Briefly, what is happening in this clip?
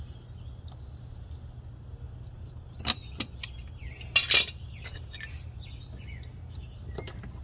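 Metal clinks of big pliers working a brake caliper while its piston is pushed back in.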